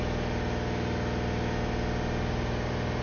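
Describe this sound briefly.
Mercedes ML's OM642 3.0-litre V6 diesel engine running.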